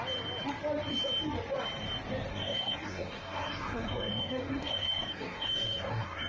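Truck reversing alarm beeping at a steady pace, one high single-tone beep a little more than once a second, over a running engine.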